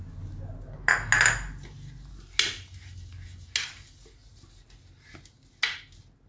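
Aluminium baking pan being greased with ghee, with a silicone pastry brush: a handful of sharp metallic clinks and knocks as the pan and brush are handled, the loudest a little over half a second in.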